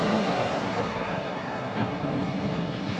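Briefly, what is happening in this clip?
Waves breaking on a shingle beach.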